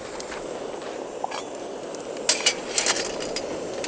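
Pasta boiling and bubbling in a stainless steel canteen cup on a gas canister stove as it is stirred with a spoon. There is a steady bubbling noise throughout, with a few light clicks of the spoon against the cup near the end.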